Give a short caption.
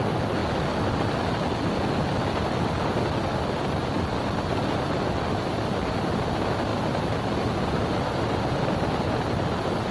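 Light aircraft in cruise flight: a steady rush of engine, propeller and airflow noise that holds even throughout, with no clear engine tone standing out.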